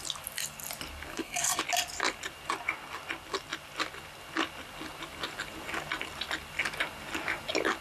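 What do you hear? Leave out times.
Close-miked eating sounds: wet chewing, lip smacks and mouth clicks from mouthfuls of takeout Chinese food.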